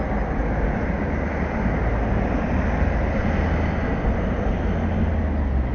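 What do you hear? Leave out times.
Road vehicle passing.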